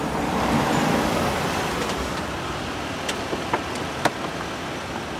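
A car drives up and comes to a stop, its engine and tyres making a steady rumble that swells and then settles. From about three seconds in there are several sharp clicks as its doors are unlatched and swung open.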